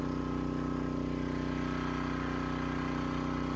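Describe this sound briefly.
Gas-engine pressure washer running steadily at one constant speed, not spraying.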